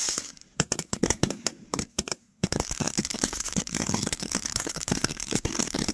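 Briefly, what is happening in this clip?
Fireworks going off at close range: a rapid, dense run of bangs and crackling.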